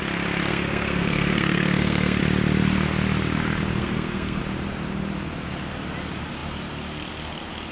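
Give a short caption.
An engine passing by.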